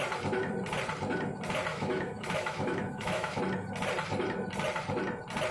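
Power press fed by a pneumatic air feeder running continuously, a short burst of clatter and air hiss at each stroke, about every three-quarters of a second, over a steady machine hum.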